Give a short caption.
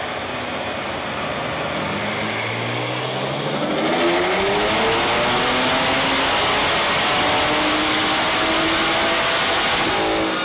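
Turbocharged BMW M50 2.8-litre stroker straight-six in an E36, run at full throttle on a chassis dyno.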